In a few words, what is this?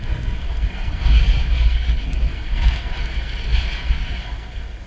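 wind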